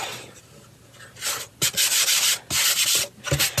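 Wooden sign frame being shifted and slid across a tabletop: several short scraping rubs with a couple of light knocks, starting a little over a second in.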